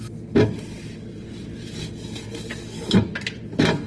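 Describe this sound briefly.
A cloth wiping glass refrigerator shelves, rubbing back and forth, with a few sharp knocks against the shelves.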